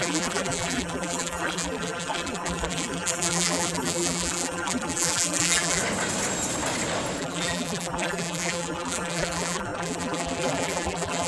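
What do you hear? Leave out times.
Loaded freight cars of a passing train rolling by close up, steel wheels clacking over the rail joints.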